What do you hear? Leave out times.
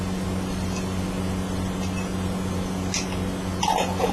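A steady low electrical hum.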